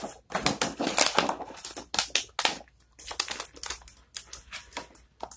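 Paper rustling and crinkling in a run of short, irregular bursts as a page of a picture book is turned and handled.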